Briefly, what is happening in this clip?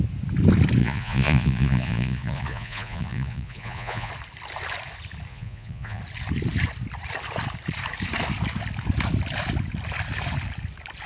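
Bare feet sloshing and squelching step by step through shallow muddy water, with wind rumbling on the microphone at times.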